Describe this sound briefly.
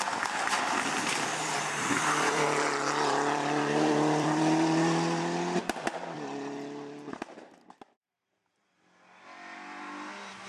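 Hillclimb racing cars accelerating hard uphill one after another, each engine's pitch climbing through a gear and dropping at each upshift.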